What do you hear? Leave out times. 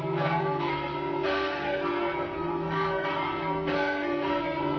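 The bells of the Campanile di San Marco pealing together, with a continuous run of overlapping strikes and their ringing tones.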